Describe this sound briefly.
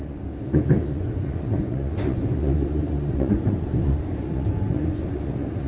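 Siemens Nexas electric train running, a steady rumble of wheels and motors heard from on board.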